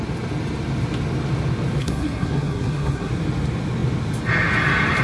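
Steady low rumble of a car's engine and tyres heard from inside the cabin while driving in traffic. About four and a half seconds in, a steady higher-pitched sound joins and it gets louder.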